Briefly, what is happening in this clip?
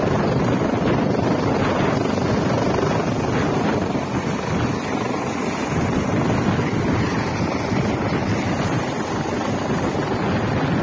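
Eurocopter AS365 Dauphin twin-turbine helicopter running on the deck with its main rotor turning, its thin turbine whine under the rotor noise.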